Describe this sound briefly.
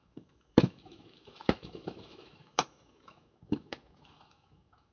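Fireworks going off around the city: scattered sharp cracks and pops, with a few heavier booms that echo.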